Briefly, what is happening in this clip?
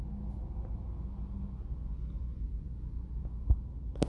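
Low steady background hum.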